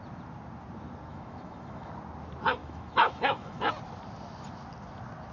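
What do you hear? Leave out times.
Black Russian Terrier barking.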